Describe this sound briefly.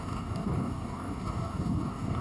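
Wind and road rumble from a bicycle riding along a paved path, picked up by a GoPro Hero 2 camera mounted on the handlebars. A loud, steady rushing noise that swells and eases unevenly.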